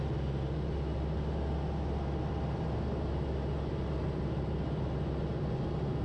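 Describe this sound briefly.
Van's RV-8 single-engine piston aircraft's engine and propeller droning steadily in flight during a low approach over the runway.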